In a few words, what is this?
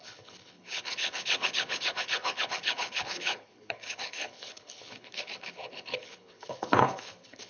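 file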